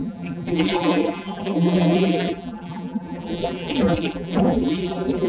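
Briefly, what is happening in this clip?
Cut carrots and broccoli being tipped from a plastic colander into a metal cooking pot and moved around in it: rustling and clattering.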